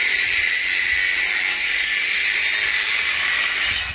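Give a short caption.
Power tool grinding steel during truck-frame reinforcement work.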